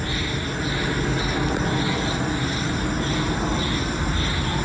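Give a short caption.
Night insects, crickets, chirping in a steady pulsing chorus.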